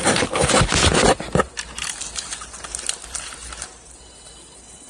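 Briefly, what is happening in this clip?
Hands squishing and stretching green slime, making a stream of small sticky pops and crackles.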